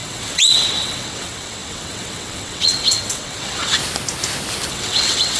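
Sheepdog handler's whistle commands. One loud note sweeps up and holds for about half a second near the start, then pairs of short high notes at the same pitch come near the middle and again near the end.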